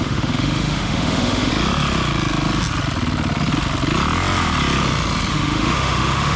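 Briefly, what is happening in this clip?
Honda CRF250 dirt bike's four-stroke single-cylinder engine being ridden, its pitch rising and falling steadily with the throttle.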